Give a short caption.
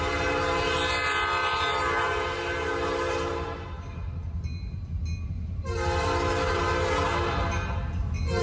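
Norfolk Southern diesel locomotive's air horn sounding a chord in blasts for a grade crossing.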